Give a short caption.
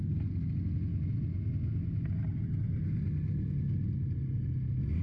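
Two-stroke snowmobile engine idling steadily with its hood open.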